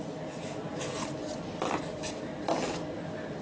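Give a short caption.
Thin plastic food containers clacking as they are pulled from a stack and handled at a counter: a few sharp knocks.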